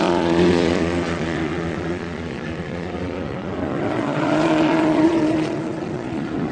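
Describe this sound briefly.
Several stock car race engines running hard as a pack of cars laps a short oval. The sound swells loudly as cars pass close and fades between passes, over and over, with the engine pitch bending up and down.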